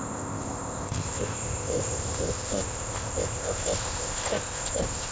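Kune Kune pigs grunting softly in short, separate grunts, about two a second, over a steady high-pitched drone of summer insects.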